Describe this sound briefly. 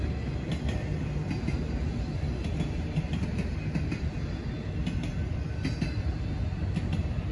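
Freight train autorack cars rolling past at speed: a steady low rumble of steel wheels on rail, with faint clicks and clacks from the wheels and couplers.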